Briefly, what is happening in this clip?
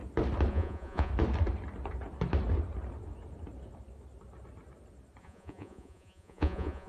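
Distant gunfire and explosions from a military live-fire exercise.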